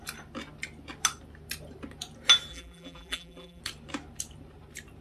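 A spoon clinking and scraping against a ceramic bowl as the last of a meal is spooned up: light, irregular clicks a few times a second, with one louder clink about two and a half seconds in.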